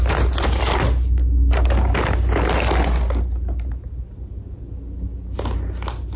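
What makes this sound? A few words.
packaging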